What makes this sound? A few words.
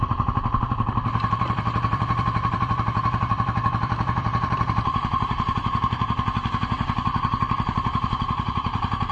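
boat engine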